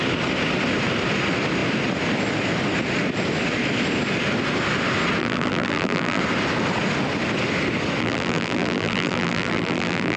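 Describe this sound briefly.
Steady road noise of a car cruising at highway speed: tyres on concrete pavement and wind, an even low rumble with no breaks and a faint whine above it.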